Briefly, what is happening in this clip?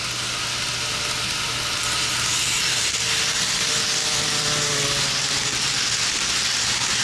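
KATO N-scale E531 model commuter train running on its track: a steady rolling hiss with the motor's whine shifting faintly in pitch, a motor the owner calls pretty loud.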